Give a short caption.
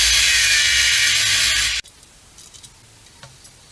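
Angle grinder cutting metal.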